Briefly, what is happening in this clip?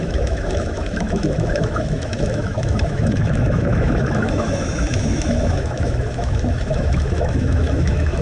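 Underwater sound through a GoPro's waterproof housing.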